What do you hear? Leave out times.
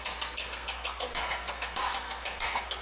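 Egg being beaten in a small ceramic bowl, the utensil clicking quickly and steadily against the bowl's side.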